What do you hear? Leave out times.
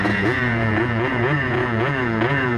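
Racing ATV engine heard up close.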